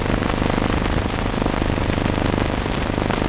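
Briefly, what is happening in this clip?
Steady hiss with a low hum and scattered crackles and clicks: the surface noise of an old newsreel film soundtrack, with no clear sound from the scene beneath it.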